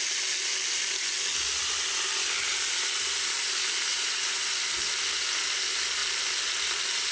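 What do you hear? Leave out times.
Partially frozen chicken thighs sizzling steadily and loudly as they brown in hot oil in an Instant Pot's stainless steel inner pot on the sauté setting.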